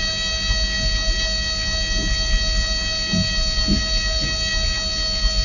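CreationSpace Pro pocket electric screwdriver used as a drill, its motor running with a steady whine while the bit cuts through acrylic sheet under light pressure, holding its speed.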